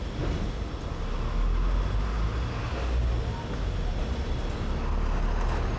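Street traffic: a motor vehicle driving past on the road, its engine and tyre noise swelling about one and a half seconds in and again near the end.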